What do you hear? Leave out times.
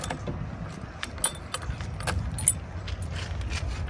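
A key jingling on its ring and clicking in the cab door lock of a JCB 3DX backhoe loader as the door is unlocked: a few light metallic clicks.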